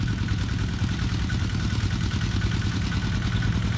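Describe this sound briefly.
Kubota tractor engine running steadily as it works, with a thin steady whine above the engine note. It grows gradually louder over the span.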